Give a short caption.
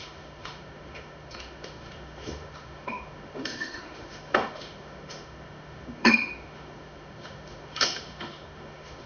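Chopsticks and spoons tapping and clinking against ceramic bowls and a metal pan during a meal: scattered light taps.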